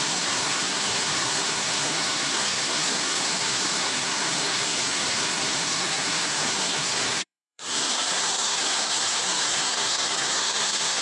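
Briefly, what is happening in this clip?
Steady rushing of water, even and unbroken.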